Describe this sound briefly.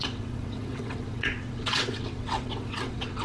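Close-miked mouth sounds of eating sticky barbecue beef ribs: wet lip smacks, finger licking and chewing, about a dozen short, sharp smacks at irregular intervals.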